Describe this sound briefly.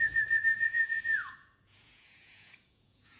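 A person whistling one note to call a cockatiel chick before feeding, a cue used to train the bird to come for its food.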